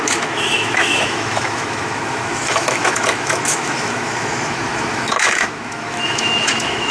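Metal clicks and light clatter of a sewing machine's half-round shuttle hook assembly and its steel race ring being handled, with one louder scrape about halfway through and a couple of sharp clicks near the end as the ring is picked up.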